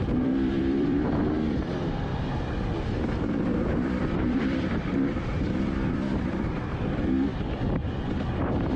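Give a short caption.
2022 Husqvarna TE250i single-cylinder, fuel-injected two-stroke engine being ridden off-road, its revs rising and falling over and over as the rider works the throttle.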